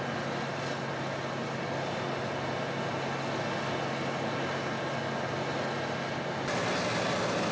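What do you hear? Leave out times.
Large farm tractor's diesel engine running steadily while hauling a loaded silage trailer, a constant low hum with little change.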